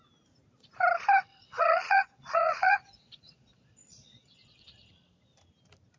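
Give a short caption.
Crow-like caws: three loud caws in quick succession.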